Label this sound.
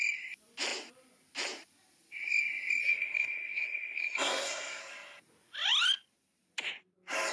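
chirp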